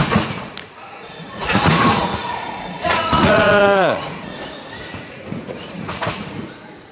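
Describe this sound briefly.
Irregular dull thuds of people bouncing on an in-ground trampoline bed and landing on foam crash pads, echoing in a large gym hall.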